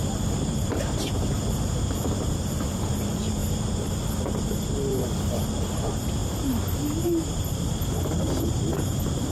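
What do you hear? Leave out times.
Night insects chirring steadily in a high, even drone, with a higher pulsing call repeating above it. A few sharp knocks break in.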